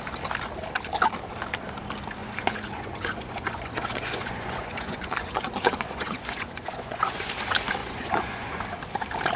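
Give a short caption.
Tamworth pig rooting with its snout in frozen turf, making irregular crunching and snuffling sounds as it digs and chews.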